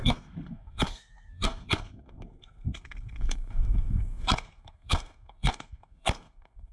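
Glock 17 MOS 9mm pistol firing a string of about nine shots at close range, irregularly spaced and some about half a second apart. The shot about half a second in is followed by a brief high ring.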